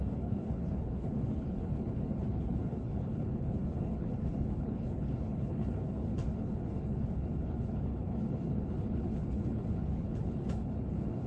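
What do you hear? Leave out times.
Steady airliner cabin noise in flight aboard an Airbus A350-900: a constant engine and airflow rumble.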